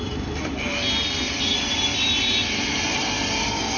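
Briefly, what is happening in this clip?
3 HP BTALI BT 1800 HPW pressure washer running.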